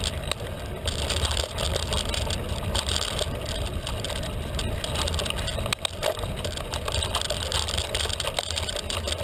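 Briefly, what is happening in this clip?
Felt carbon 29er mountain bike ridden at speed over a dirt trail: steady tyre and trail noise over a low rumble, with constant small clicks and rattles from the bike.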